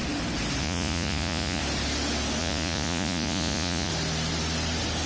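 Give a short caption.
Honda CBR1000RR inline-four engine, breathing through an Arrow full-system exhaust, running on a chassis dyno.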